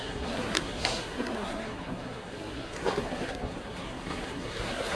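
Steady rush of water with wind buffeting the microphone, a brief louder bump at the start and a few faint clicks.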